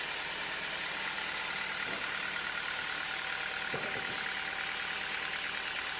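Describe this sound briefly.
Band sawmill running steadily with no cut under way: the machine's drive and blade give a constant mechanical noise with a few steady tones.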